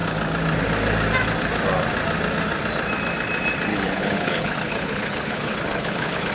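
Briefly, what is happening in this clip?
Street traffic heard from inside a car with its side window open: a steady road-noise wash.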